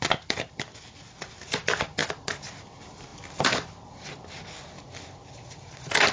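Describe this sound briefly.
Tarot deck shuffled overhand by hand.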